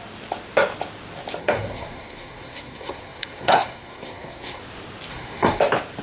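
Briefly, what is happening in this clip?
A plastic spatula patting and pressing down a layered salad in a metal springform ring.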